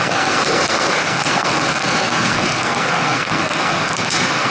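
Smouldering smudge fire of damp green vegetation giving a soft steady hiss, with a few faint scattered pops and crackles.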